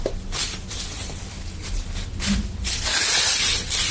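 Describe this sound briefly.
Plastic bubble wrap crinkling and crackling in irregular bursts as it is pulled open and unrolled by hand, with a couple of quieter pauses.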